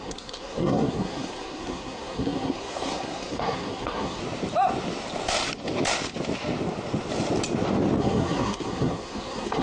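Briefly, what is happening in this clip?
Shotguns firing at clay targets.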